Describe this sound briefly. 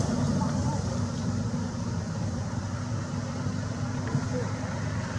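A steady low engine drone, like passing motor traffic, with people's voices in the background.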